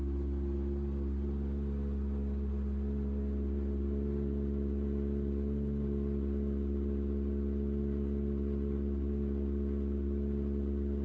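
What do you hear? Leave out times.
Toyota 4A-GE 1.6-litre 16-valve four-cylinder race engine running steadily at about 2,100 rpm in neutral while still cold, through a race exhaust.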